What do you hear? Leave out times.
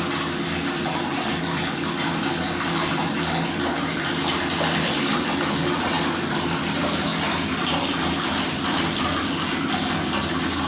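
Water running steadily from a wall-mounted tap into a copper bathtub, a thin stream splashing into shallow water.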